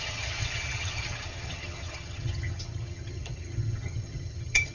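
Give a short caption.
Crab cooking in sauce in a pan.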